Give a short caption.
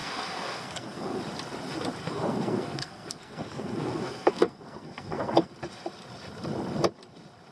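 Wind buffeting the microphone and the sea washing against a small open boat.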